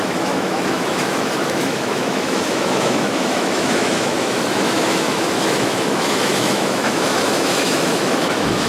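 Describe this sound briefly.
Steady rush of ocean surf and wind, with wind buffeting the microphone.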